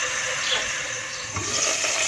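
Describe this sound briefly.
Asparagus sizzling gently in olive oil and a splash of water in a covered aluminium frying pan, softening in the steam.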